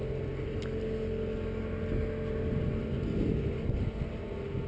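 Steady low engine drone with a constant humming tone from a cable ferry's machinery as it hauls the ferry across. There is a single sharp knock about four seconds in.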